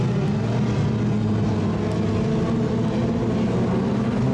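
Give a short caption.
Several front-wheel-drive autocross cars racing together on a dirt track, their engines revving hard with repeated rising notes. The engines overlap in a dense, steady din.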